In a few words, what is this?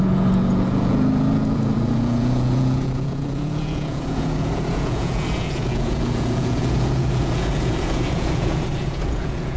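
car engine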